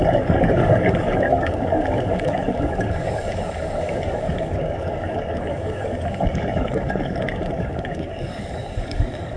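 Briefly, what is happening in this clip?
Underwater sound on a scuba diver's camera: steady water noise.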